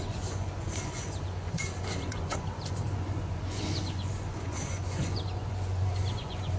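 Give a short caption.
Hand-held saw set clicking and scraping as it squeezes the teeth of a steel bandsaw-mill blade one by one, the blade rubbing against the tool as it is moved along, with irregular sharp clicks.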